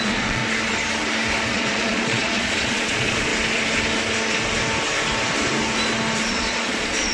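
Hydraulic baler's electric motor and pump running with a steady whirring drone and a constant low hum.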